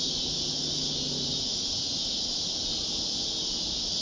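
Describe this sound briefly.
Steady, high-pitched chorus of insects, unbroken and even.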